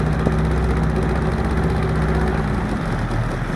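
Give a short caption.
Motorboat engine running steadily under a constant hiss.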